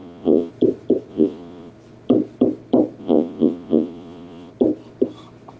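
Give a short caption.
Pen tip tapping and scratching against an interactive whiteboard as a chemical structure is drawn stroke by stroke.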